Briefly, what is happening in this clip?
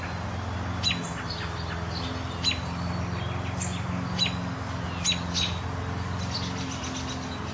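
Birds chirping in many short, high, quick calls throughout, over a steady low hum.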